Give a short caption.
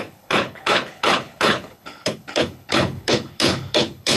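A hand tool striking wood: a few separate blows.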